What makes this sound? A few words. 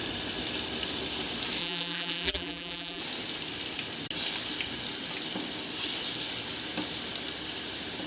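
frying fish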